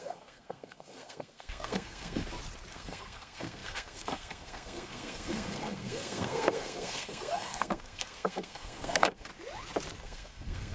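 Rigging a canoe sail by hand: rope rasping and squeaking as it is drawn tight around wooden spars, with scattered knocks and the rustle of sail cloth.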